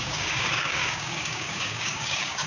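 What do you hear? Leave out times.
Steady hiss with a few light clicks and taps from a spoon and fingers handling the chicken filling and momo dough.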